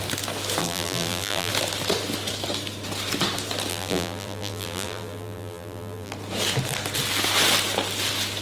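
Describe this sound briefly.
Cardboard shipping box being pried open: packing tape tearing and cardboard flaps rustling and crackling.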